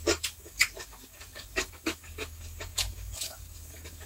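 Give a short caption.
Close-miked eating by hand: fingers working biryani rice on a steel plate, and chewing. It comes as an irregular string of soft clicks and smacks.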